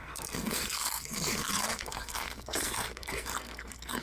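Crispy fried chicken being bitten into and chewed: a run of crackly crunches, with a couple of sharper cracks, one about one and a half seconds in and one near the end.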